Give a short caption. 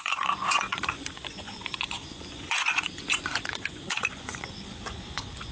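Freshwater snail shells being handled and broken open by hand: an irregular string of sharp clicks, cracks and crunches as the shells knock together and break.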